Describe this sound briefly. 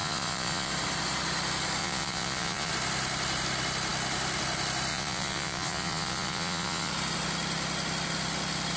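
2015 Cummins ISB 6.7 turbo-diesel inline-six running at idle.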